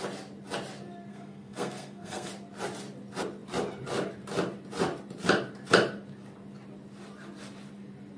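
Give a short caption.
Kitchen knife chopping fresh herbs on a wooden cutting board: a run of knocks that quicken and grow louder. After a short pause.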